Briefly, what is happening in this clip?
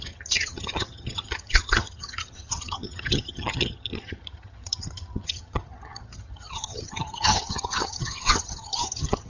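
Close-miked chewing and biting of crispy fried McDonald's spicy chicken nuggets.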